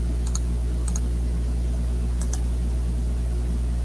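Three faint pairs of computer mouse clicks over a steady low electrical hum, as the screen is being shared.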